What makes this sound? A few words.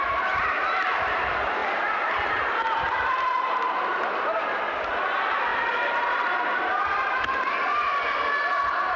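crowd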